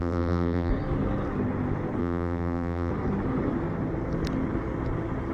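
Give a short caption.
Electric RC rock-bouncer truck driving on sand: steady motor and drivetrain noise with a constant rumble.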